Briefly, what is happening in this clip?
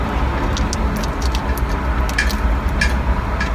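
Soft eating sounds: scattered small mouth clicks and lip smacks while licking a condiment packet and a plastic fork, over a steady low rumble.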